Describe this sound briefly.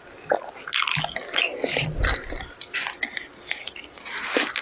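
Close-up eating sounds of a person chewing and biting mouthfuls of rice and marinated grilled meat (beef tapa and pork tocino): a steady run of irregular wet clicks and crunches.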